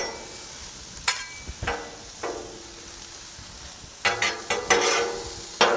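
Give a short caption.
Mushrooms sizzling in olive oil on a Blackstone griddle's flat steel top, interrupted several times by louder bursts of a spatula scraping and stirring them across the griddle.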